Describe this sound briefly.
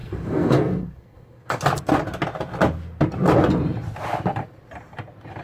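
Handling noise from the back of an LCD monitor: scrapes and sharp clicks and knocks as the metal stand bracket is worked, pliers are set down and the plastic back panel is shifted on a cutting mat.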